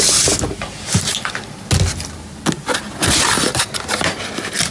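A cardboard battery box being slid open and handled: a rustling scrape at the start, then scattered light knocks and paper rustles.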